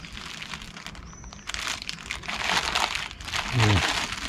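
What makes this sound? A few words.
packaging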